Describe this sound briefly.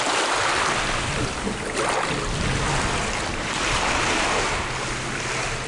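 Small waves washing onto a pebble beach.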